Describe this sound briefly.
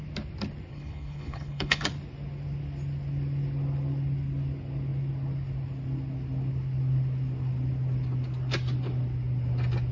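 Wooden well-house doors swung shut and latched, giving a few sharp knocks and clicks.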